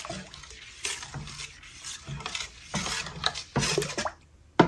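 Thick, freshly drained rice-flour batter being stirred in a stainless steel pot: a run of wet stirring strokes, about two to three a second, with two sharp clicks near the end.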